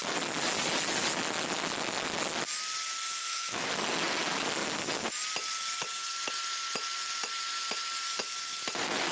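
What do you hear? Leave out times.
Angle grinder with an abrasive disc grinding a steel knife blade. A harsh grinding hiss is broken several times by the motor's high whine, which climbs back to full speed each time the disc comes off the steel.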